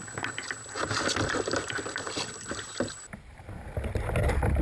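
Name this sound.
water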